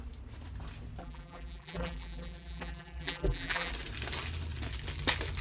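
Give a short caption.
Plastic crinkling and rustling with many light clicks and knocks, growing louder: someone rummaging through plastic card supplies for a top loader.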